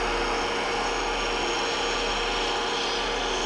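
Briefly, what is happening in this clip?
A detail gouge cutting a spinning wooden spindle on a wood lathe: a continuous shearing hiss of the edge peeling off shavings, over the steady hum of the lathe.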